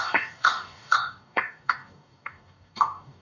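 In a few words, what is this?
mouth pops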